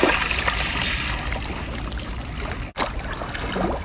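Pond water sloshing and trickling after a German shepherd's splash through it, fading over the first two seconds. The sound cuts out for an instant about three seconds in.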